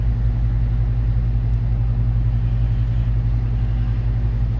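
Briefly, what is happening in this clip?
Steady low hum of room background noise, unchanging throughout.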